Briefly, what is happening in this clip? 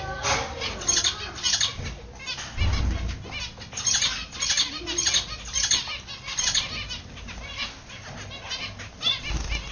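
Diamond doves fluttering their wings inside a wire cage: a run of short, irregular wing flaps.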